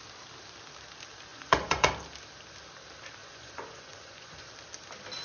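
Chicken pieces, onions and peppers sizzling steadily in a frying pan, the onions starting to catch at the edges. About one and a half seconds in, a wooden spatula knocks and scrapes against the pan, and a few lighter clicks follow near the end.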